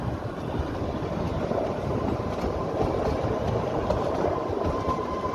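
Kalka–Shimla narrow-gauge toy train running along the track, heard close to the coaches: a steady rumble and rush of wheels on rail. A faint thin whine comes in about halfway and grows a little louder near the end.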